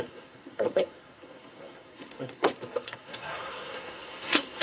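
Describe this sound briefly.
Zip ties being cut off an RC truck held in its cardboard box: scattered sharp clicks and snaps of the cutter and plastic, with rustling as the truck is handled.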